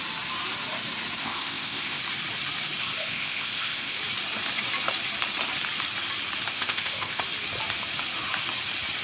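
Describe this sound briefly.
Steady outdoor hiss with faint, irregular scraping ticks of a hand vegetable peeler stripping the skin off a cucumber.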